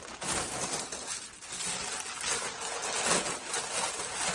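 Shoe-box packaging rustling and crinkling unevenly as it is handled and unfolded.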